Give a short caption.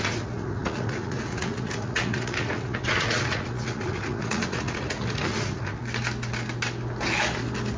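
Scissors cutting paper: a steady run of small, crisp snips as the blades work around a curve, with a few louder snips, over a low steady hum.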